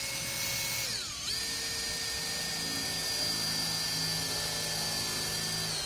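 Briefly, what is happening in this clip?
Makita 18V cordless drill boring into a wooden workbench top.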